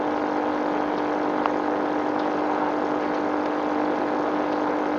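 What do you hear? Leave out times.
A steady hum at one constant low pitch with several fainter steady tones above it, and a few faint clicks.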